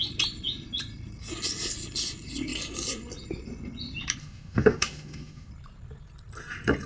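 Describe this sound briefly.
Small birds chirping in runs of quick, short, falling chirps over a steady low background rumble.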